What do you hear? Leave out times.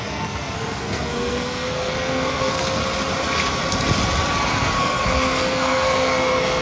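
Crane Carrier refuse truck driving slowly up an alley toward the listener. Its engine hum and a steady whine grow louder until it is alongside.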